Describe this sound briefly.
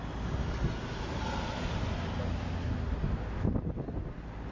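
Busy city street traffic.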